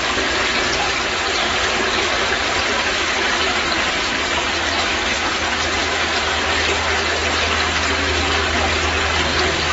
Maribor, Koroska cesta, Vinarjski potok - stream in tube under stret
Vinarjski potok, a little stream coming from the Vinarje area, crosses the street here in a big tube.
(SD702 AT BP4025)